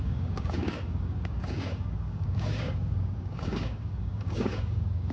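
Spatula scraping around a large metal wok while stirring thick, sticky sweet paste, one rough stroke about every second, over a steady low hum.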